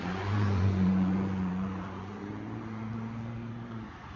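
A motor vehicle passing on the road, its engine a steady low hum that swells about half a second in and dies away after about four seconds, over the hiss of other traffic.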